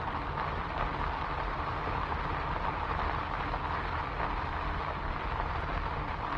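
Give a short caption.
Steady noise of a bicycle being ridden on a gravel trail: tyres rolling over loose gravel, with wind rumbling on the microphone.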